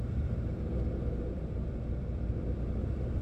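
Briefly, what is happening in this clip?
Truck cab interior while cruising on a highway: a steady low rumble of the diesel engine and road noise.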